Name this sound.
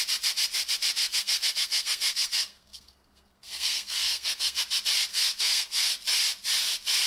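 sandpaper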